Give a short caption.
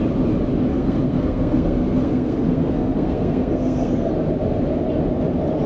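Moscow Metro 81-717/714.5A subway train running between stations, a loud steady rumble of wheels on the rails.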